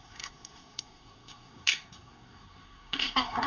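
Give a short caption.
Scattered small clicks and metallic clinks as the Torx screws holding the old headlight are taken out with a screwdriver.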